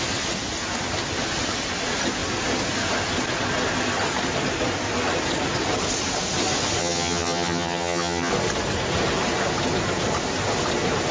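Automatic CNC screen printing machine running: a steady mechanical hiss and rattle with many small clicks. The sound drops out briefly near the end.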